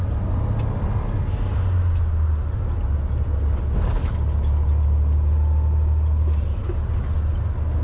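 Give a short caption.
Semi-truck diesel engine running steadily at highway speed, heard from inside the cab as a deep drone with road noise.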